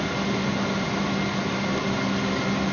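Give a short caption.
Steady hum and hiss of an airliner cabin's ventilation and air conditioning while the plane sits on the ground, an even rush of air over a constant hum.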